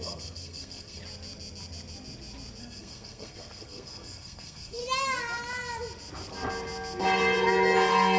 Jelsa, Hrvatska - Church bells at noon
Voices of tourists passing by an old church in Jelsa, Hvar. At noon the bells start chiming and children sing to the bells.